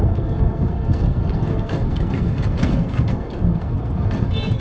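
Ride noise from a moving cycle rickshaw on a town street: a steady low rumble with scattered clicks and rattles, and a brief high tone near the end.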